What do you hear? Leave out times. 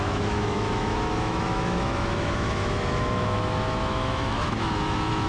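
Ford Mustang 5.0 V8 engine, the S197 with a manual gearbox running on E85, at full throttle in a roll race. Its pitch climbs in each gear and is broken by several gear changes, over heavy wind and road noise.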